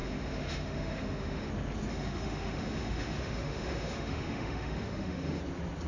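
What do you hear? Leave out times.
Inside a city bus: the engine hums steadily with a low rumble.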